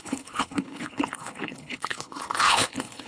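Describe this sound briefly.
Close-miked crunching and chewing of crispy fried food, with loud crackling bites.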